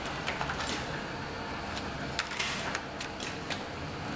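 Clear PVC/PET plastic boxes clicking and crinkling irregularly as they are handled and slid across the feed table, over the steady hum of the hot melt solvent gluing machine running.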